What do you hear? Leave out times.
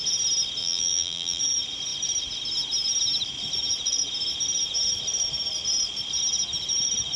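Chorus of crickets trilling steadily, a continuous high-pitched ringing in two even bands.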